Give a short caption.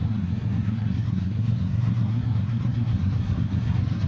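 Union Pacific GE diesel-electric locomotives at the head of a coal train running under power as they pass close by, with a steady low engine drone.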